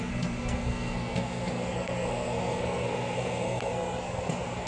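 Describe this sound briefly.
Microwave oven running off a 1500-watt power inverter: a steady hum, with a few faint clicks now and then.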